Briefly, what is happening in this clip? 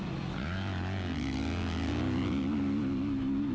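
Yamaha YFZ450R sport quad's single-cylinder four-stroke engine being ridden hard, revving up and dropping back again and again as the throttle is worked on and off.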